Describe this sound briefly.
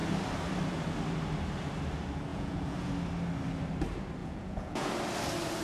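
The engines of a pack of dirt-track race trucks running at speed: a loud, steady, mixed drone of many engines together.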